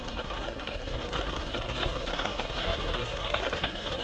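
Brompton folding bike rolling along a gravel path: steady tyre crunch with many small rattles and clicks from the bike, over a low wind rumble on the microphone.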